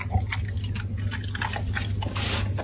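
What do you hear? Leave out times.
A small dog gives three short, high whimpering calls. After a cut, a steady low hum with a thin high tone runs under many small wet clicks as a golden retriever licks its lips.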